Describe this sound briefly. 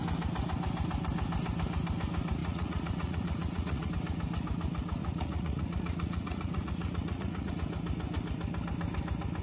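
Quick G3000 Zeva hand tractor's single-cylinder Kubota diesel engine running under load while ploughing a flooded rice paddy, a rapid, even chugging.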